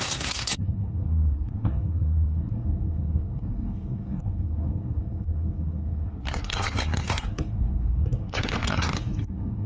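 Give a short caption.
Toy packaging being handled: four short bursts of plastic rustling and crinkling over a low steady hum.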